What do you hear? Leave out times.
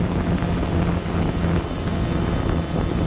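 Multirotor drone's electric motors and propellers whining steadily.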